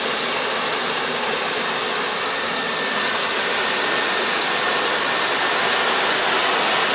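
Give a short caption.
Kubota ER470 rice combine harvester running at work.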